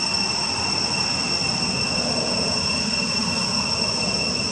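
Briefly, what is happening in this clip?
Steady high-pitched buzzing of cicadas in the trees, unbroken throughout.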